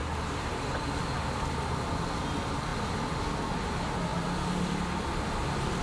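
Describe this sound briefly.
Steady road traffic: motor vehicle engines running with a low hum that shifts as vehicles pass.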